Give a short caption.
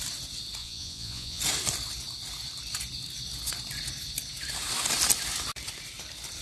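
Irregular rustling and crackling of forest leaf litter and undergrowth handled while mushrooms are picked and cut with a knife, over a steady high insect drone.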